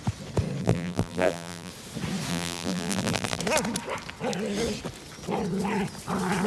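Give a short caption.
Dogs play-fighting, with repeated short bouts of growling and grumbling.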